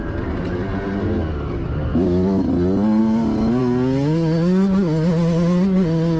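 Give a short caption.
Yamaha motocross bike engine revving hard while being ridden, its pitch climbing repeatedly and dropping away each time the throttle is rolled off, several times over.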